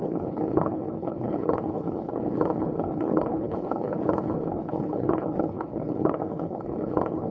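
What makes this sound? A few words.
marbles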